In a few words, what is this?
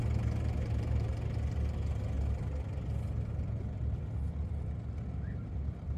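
tractor engine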